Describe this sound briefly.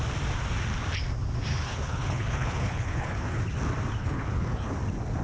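Wind buffeting a GoPro's microphone during a fast ski descent, a steady low rumble, with skis hissing and scraping over groomed snow.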